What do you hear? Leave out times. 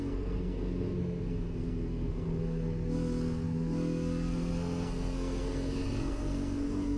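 GM LFX 3.6-litre V6 in a swapped Mazda MX-5, heard from inside the cabin while driven hard on track: loud, its pitch climbing and falling as it is worked through the gears and corners.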